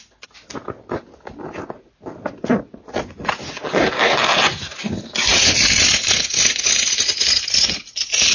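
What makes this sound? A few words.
slime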